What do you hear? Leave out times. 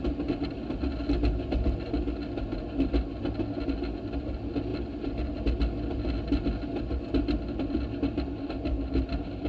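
Railroad speeder (track motor car) running along the rails, its small engine giving a steady drone with heavy low rumble and irregular clicks and rattles.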